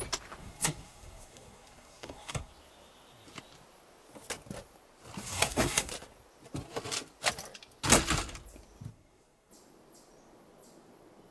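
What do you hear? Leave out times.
Car door and bodywork of a crash-damaged station wagon being handled: an irregular string of knocks and clunks with short rustles.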